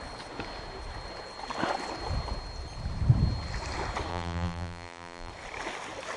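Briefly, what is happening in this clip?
Canoe being paddled on a river.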